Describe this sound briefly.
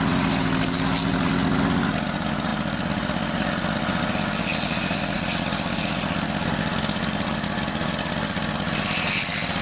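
Small engine of a walk-behind Christmas-tree stem-pruning machine running steadily.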